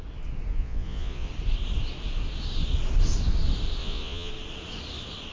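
Strong mountain wind gusting, a low buffeting rumble that rises and falls and eases near the end. From about half a second in, a high, wavering hiss sits above it.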